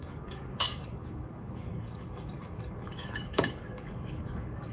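Metal fork clinking against ceramic dishes: two sharp clinks, one about a second in and another about three and a half seconds in, each with a few softer taps just before it.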